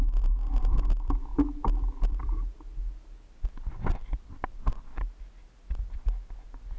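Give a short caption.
Mountain bike riding a dirt trail: loud low rumble of motion and wind on a jolting microphone, with knocks and rattles.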